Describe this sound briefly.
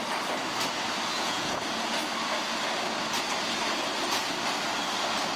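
R46 subway train pulling into an underground station and running past along the platform, a steady loud rumble of wheels on rails.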